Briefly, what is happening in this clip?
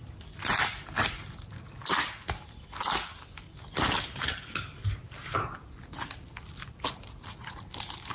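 Glossy slime being squeezed out of piping bags and worked by hand in a plastic bowl: sticky squelches with scattered crackling pops.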